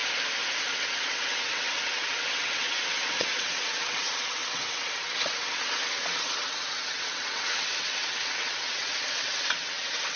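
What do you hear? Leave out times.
Cubed meat sizzling as it browns in a hot enamelled pot, stirred with a wooden spoon. The steady sizzle runs under many small scrapes and knocks of the spoon against the pot.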